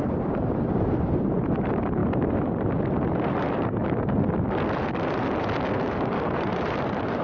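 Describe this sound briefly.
Steady wind buffeting the microphone, heaviest in the low range.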